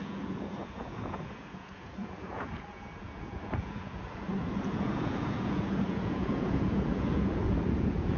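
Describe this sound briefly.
Street traffic echoing through a stone passage.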